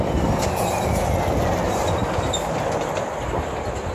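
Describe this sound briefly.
Running and road noise of a moving vehicle, heard from inside as it rolls along.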